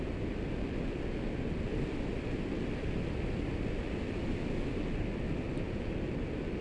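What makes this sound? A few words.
wind noise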